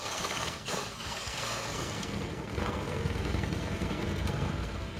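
Power drill boring a hole through a wooden wall panel, running steadily under load.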